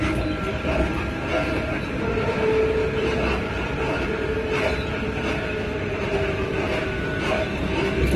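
A ScotRail Class 334 electric multiple unit running, heard from inside the passenger saloon. A steady rumble of wheels on rail carries a steady hum from its Alstom Onix traction equipment, with a few clicks over the rail joints.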